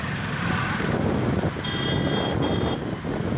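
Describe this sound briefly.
Motor vehicles running close by with a loud, steady rushing noise and wind on the microphone.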